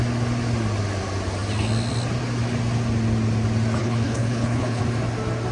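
Steady low hum of a running motor.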